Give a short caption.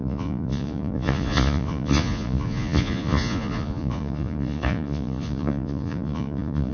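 Paper handling: a stack of mini photo prints and a paper envelope rustling, with scattered light taps and clicks as the pictures are shuffled and pushed into the envelope.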